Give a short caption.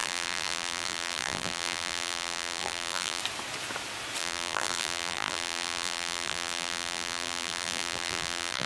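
A flexible building-wrap sheet rustling and crinkling as it is handled against a stud wall, with scattered sharp clicks.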